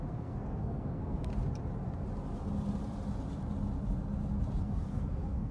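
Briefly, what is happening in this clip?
Road noise inside a moving car: a steady low rumble of tyres and engine heard through the cabin.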